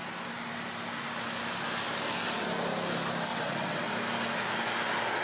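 A motor vehicle passing, its noise slowly swelling to a peak near the end, over a faint low hum.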